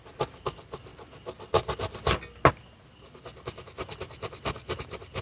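A brush scrubbing a smartphone circuit board with thinner, cleaning it after an IC has been soldered on. The strokes are short, faint and scratchy. They come scattered at first, then as a quicker run of about five or six a second in the second half.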